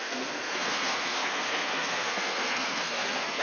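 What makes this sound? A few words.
river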